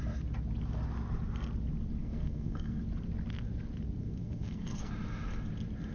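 Spinning reel being wound in and a topwater plug handled and recast: scattered sharp clicks over a steady low wind rumble on the microphone.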